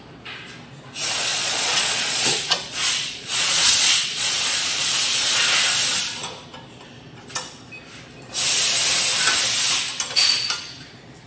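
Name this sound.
air blow gun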